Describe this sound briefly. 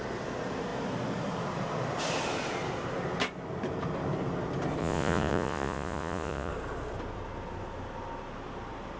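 Steady hum inside a standing E653 series train car.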